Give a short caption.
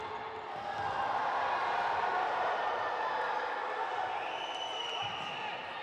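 Futsal ball being kicked and bouncing on a wooden sports-hall floor, with repeated thuds echoing in the large hall.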